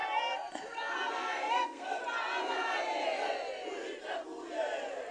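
A large rally crowd cheering and shouting together, swelling up just after the start and easing off near the end.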